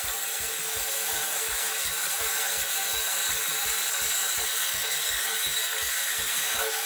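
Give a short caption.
DeWALT DCS371 18V cordless band saw running and cutting through a metal bar.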